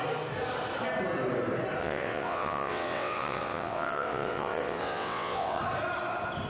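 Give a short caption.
A basketball bouncing on a hardwood gym floor during live play, amid the many overlapping voices of the crowd and players in a gymnasium.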